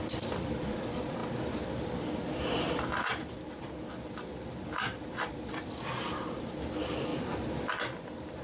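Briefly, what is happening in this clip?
Razor knife cutting through felt on a wooden board: a dozen or so sharp, irregular clicks and taps as the blade strikes the wood and the steel backing, with soft scraping strokes in between.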